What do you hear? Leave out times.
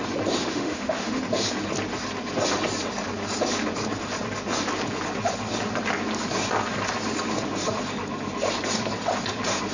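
Great Pyrenees mother dog panting in a steady rhythm, with short squeaks and suckling noises from her three-week-old nursing puppies.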